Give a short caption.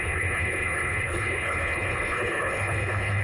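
Porsche 944 race car's four-cylinder engine heard from inside the stripped cabin, running hard at racing speed, its revs climbing and falling back again and again.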